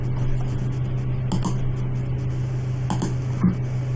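A few faint computer mouse clicks over a low steady hum: a click about one and a half seconds in, then a quick pair and one more a little later.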